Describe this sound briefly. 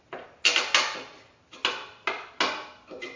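Flathead screwdriver prying at the metal retaining clips on the ends of a rear-glass lift support strut.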